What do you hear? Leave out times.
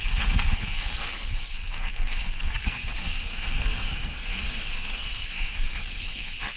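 Ibis Ripley mountain bike running fast down a dirt trail: low wind rumble on the microphone and tyre noise, a steady high buzz, and scattered rattles and knocks as the bike goes over bumps.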